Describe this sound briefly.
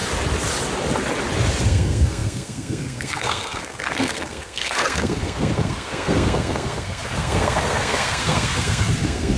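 Small sea waves washing in and out over wet beach sand, swelling and fading, with gusts of wind buffeting the microphone.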